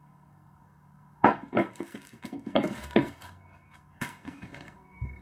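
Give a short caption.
Handling noise of a glass flask and its aluminium-foil cap.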